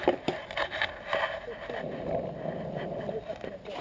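Longboard wheels rolling on asphalt, a steady rumble, with a few short clicks and knocks in the first second.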